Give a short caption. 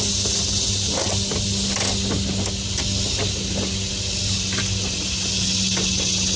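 Scattered clicks and knocks of a screwdriver and hands working at a car's plastic lower dashboard trim, over a steady background hiss and low hum.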